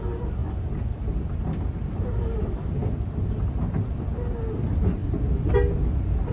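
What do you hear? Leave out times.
Intercity bus cabin noise.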